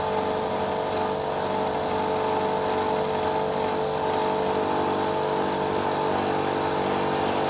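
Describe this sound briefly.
Manual milling machine running a solid carbide end mill, climb-milling a flat on a steel cylinder blank, a steady machining whine made of several held tones that shows the cutter taking the cut easily.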